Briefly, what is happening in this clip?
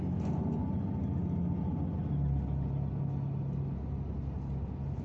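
A NABI 45C-LFW city bus running, heard from on board.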